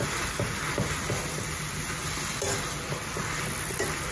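Chopped covo greens sizzling gently in oil in a stainless steel frying pan while being stirred with a spoon. The spoon clicks against the pan a few times, most sharply almost two and a half seconds in and again about three and a half seconds in.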